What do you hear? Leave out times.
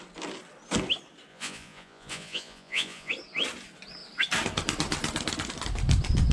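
A person whistling two long notes.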